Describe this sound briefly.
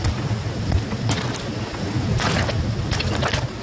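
Freshly cut buckwheat stalks being gathered and handled by hand.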